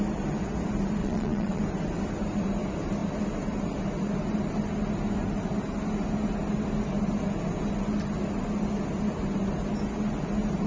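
Steady machinery noise: a constant low drone with a hum near 200 Hz under an even rushing noise, holding the same level throughout.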